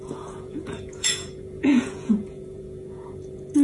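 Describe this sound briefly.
A woman eating a big forkful of noodles: slurping and chewing.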